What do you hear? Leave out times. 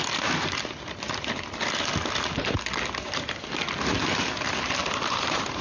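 Thin plastic wrapping crinkling and rustling as hands pull it off potted plants.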